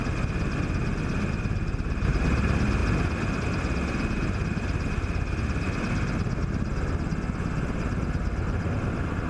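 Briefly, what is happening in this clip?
UH-60 Black Hawk helicopter lifting off and departing: a steady rotor chop under a high turbine whine.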